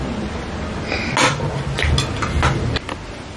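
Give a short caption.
Metal fork clinking against a plate several times while eating.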